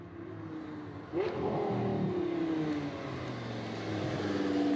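Lamborghini Gallardo LP570 Performante's V10 engine through a Larini aftermarket exhaust, accelerating hard: fairly quiet at first, then about a second and a half in the throttle opens and it turns suddenly loud, the revs jumping up then sliding down, and it grows louder again near the end as the car comes close.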